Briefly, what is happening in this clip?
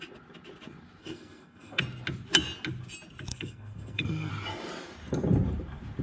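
Irregular metal clicks, scrapes and light knocks as a mower-deck clutch and its keyed adapter are worked onto an engine crankshaft by hand.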